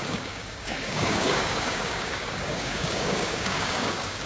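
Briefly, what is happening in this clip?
Small waves breaking and washing up a sandy beach.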